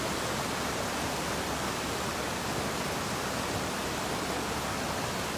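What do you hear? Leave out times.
Muddy floodwater rushing steadily over rocks and debris across a road: storm runoff off the mountains after days of rain.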